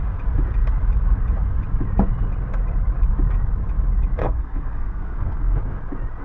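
Car cabin noise while driving in rain: a steady low engine and road rumble, with a few faint scattered taps.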